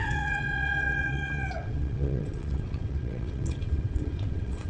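A rooster crowing once: a single long call of about two and a half seconds, held level and dropping in pitch at the end. Faint chewing clicks follow over a steady low hum.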